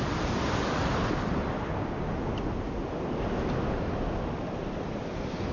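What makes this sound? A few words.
ocean surf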